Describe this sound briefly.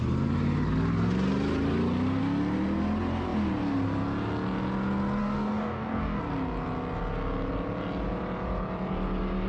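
Pickup-truck engines idling side by side at a street-race start line, with three short beeps.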